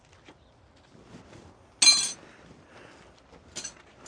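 Metal hand tools clanking together: one sharp metallic clank with a brief ringing about two seconds in, then a lighter clink near the end.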